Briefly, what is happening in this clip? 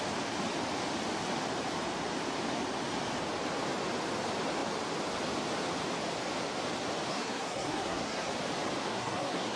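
The Narmada river in flood, fast turbulent water rushing in a loud, steady, unbroken wash of noise.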